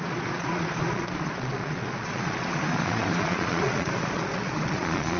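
Stadium crowd noise: a steady din of many spectators' voices blending into one dense hiss.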